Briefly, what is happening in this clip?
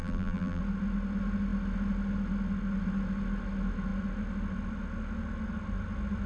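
Cessna TTx's turbocharged six-cylinder Continental engine and propeller droning steadily, heard inside the cockpit during landing.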